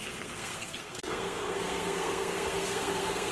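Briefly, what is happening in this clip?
Water bubbling at a rolling boil in a large metal pot.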